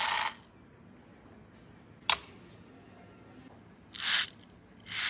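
No. 4 birdshot pellets from a 12-gauge shotshell pouring into a shallow metal tin lid, rattling densely for about half a second at the start. A single sharp click comes about two seconds in, then three short rattling swishes as the pellets roll across the tilted tin near the end.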